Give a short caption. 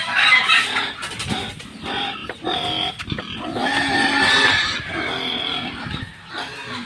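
Farm animals calling.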